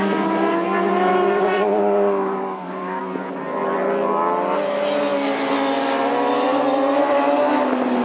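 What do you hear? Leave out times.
Racing sport-motorcycle engines running hard on a circuit, their pitch rising and falling as the bikes accelerate, change gear and slow for corners.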